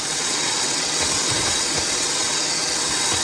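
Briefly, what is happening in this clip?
Electric hand mixer running steadily, its two beaters whisking a thick cream of boiled condensed milk, butter and sour cream in a plastic bowl.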